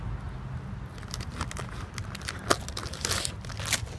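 Heavy plastic bait bag of Yum Dinger soft plastics crinkling and crackling as it is pulled and twisted without tearing open. Scattered crackles start about a second in and grow louder and sharper near the end.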